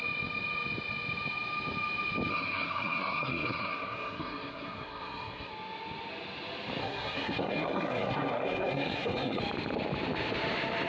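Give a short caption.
Double-deck TER electric multiple unit running on the track: a steady whine with several pitched tones from its electric traction equipment, with clicks from the wheels.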